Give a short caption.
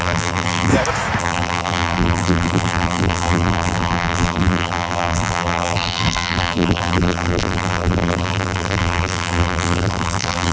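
Outdoor grass volleyball rally: a few sharp slaps of hands on the ball.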